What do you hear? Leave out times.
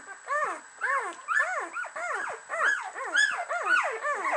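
A litter of 13-day-old Samoyed puppies whimpering and squeaking.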